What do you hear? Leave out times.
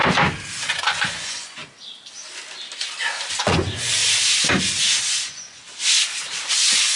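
Plywood floor boards being lifted, slid and set down on a van's floor: irregular wooden knocks and thumps with scraping as the boards rub against each other.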